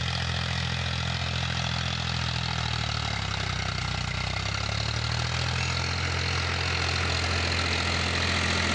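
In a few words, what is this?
tractor engine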